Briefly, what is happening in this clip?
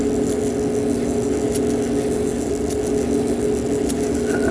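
Hubert Herr cuckoo clock movement's strike train running with a steady whir and a few scattered clicks. It keeps running on until it is stopped by hand.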